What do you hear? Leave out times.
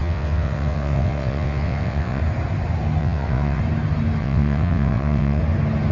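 Double-stack intermodal freight train rolling past, its well cars giving a steady, loud low rumble of wheels on rail.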